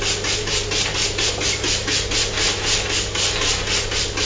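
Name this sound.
spray bottle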